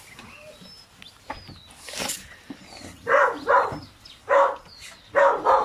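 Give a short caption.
Dog barking.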